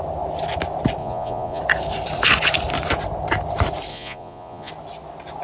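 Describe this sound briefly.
Eyeshadow palette being handled and opened.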